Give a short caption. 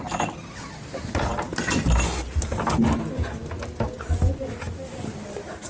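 Labrador puppy sniffing hard at the crack of a closed wooden door, in short irregular bursts of snuffling mixed with scratching at the door.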